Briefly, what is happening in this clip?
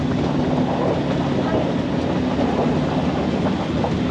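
A truck's engine running steadily while the vehicle jolts along a rough dirt road, heard from the open back of the truck, with road noise and wind mixed in.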